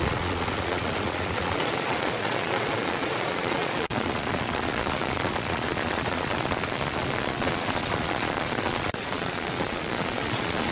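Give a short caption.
Heavy rain pouring steadily on wet ground, a constant hiss.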